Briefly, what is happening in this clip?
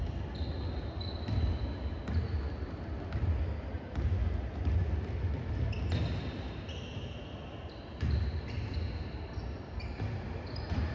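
Basketball game play: a ball bouncing on the court floor again and again, sneakers squeaking in short high chirps, and players and spectators calling out.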